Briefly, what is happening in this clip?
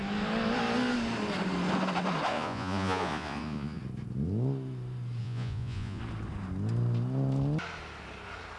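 Rally car engines revving hard as cars pass one after another, the revs climbing and dropping sharply through gear changes and lifts, with heavy tyre and gravel noise.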